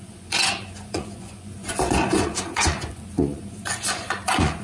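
A cardboard box being pawed and pushed about by a cat: irregular scrapes and knocks of cardboard, the loudest about two seconds in and near the end.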